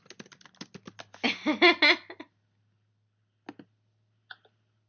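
Typing on a computer keyboard, a quick run of keystrokes for about a second and a half, followed by a brief snatch of a voice, then quiet with a single click about three and a half seconds in.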